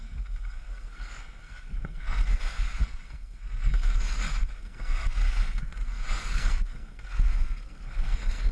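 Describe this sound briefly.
Wind buffeting the microphone of a camera carried by a descending skier, a steady low rumble, with skis hissing and scraping over hard-packed snow.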